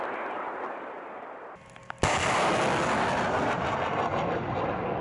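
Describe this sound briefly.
M270 multiple launch rocket systems firing rockets.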